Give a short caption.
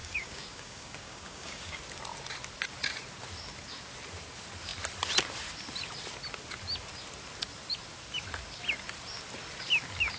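Ducklings peeping faintly, short high chirps coming in small scattered clusters, with occasional sharp clicks.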